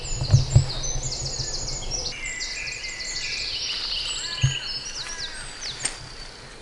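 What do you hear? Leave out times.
Woodland songbirds singing: several birds with quick overlapping chirps and trills, with a few soft low knocks.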